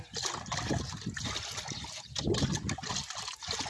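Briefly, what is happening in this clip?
Water scooped repeatedly with a plastic dipper from a plastic tub and poured into a plastic bucket: uneven splashing and trickling.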